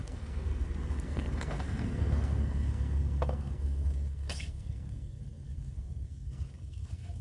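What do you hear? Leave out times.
Pieces of boiled, marinated pig head sizzling on a wire grill over charcoal, with sharp clicks of metal tongs against the grill and the bowl as they are turned and basted.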